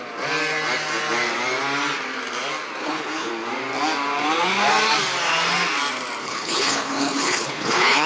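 Two-stroke petrol engines of several 1:5-scale HPI Baja 5B radio-controlled buggies revving and backing off as they race, their pitch rising and falling at the same time. They get louder near the end, with the pitch climbing.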